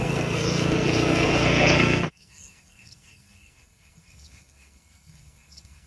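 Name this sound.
birds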